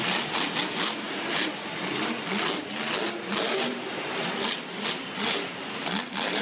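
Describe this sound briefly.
Monster truck engines revving hard again and again across an indoor arena, their pitch rising and falling in quick surges.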